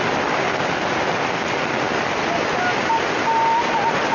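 Heavy rain falling steadily, a dense even hiss, with water running off roof eaves.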